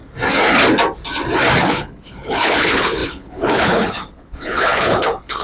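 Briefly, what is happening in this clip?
New Holland 273 square baler running empty, its feeder tine carriage swinging back and forth.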